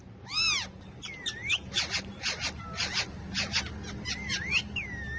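Ring-necked parakeets calling back and forth: a quick string of short, harsh screechy squawks mixed with a few whistled notes that dip and rise in pitch.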